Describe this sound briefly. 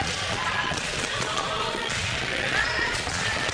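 Volleyballs being hit and bouncing on a gym floor in repeated drill contacts, with indistinct voices of players and coaches.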